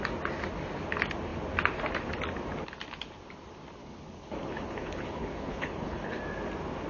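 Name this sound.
food packaging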